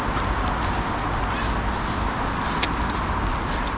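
Footsteps on pavement as a person walks a dog on a leash, over a steady low rumble, with a few faint light ticks.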